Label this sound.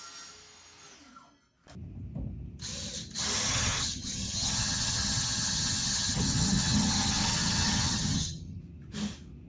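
drill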